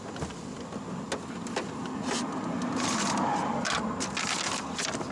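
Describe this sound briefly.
Scattered light clicks and clatter of small hardware and tools being rummaged through in a search for screws.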